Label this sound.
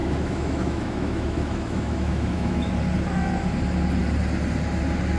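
train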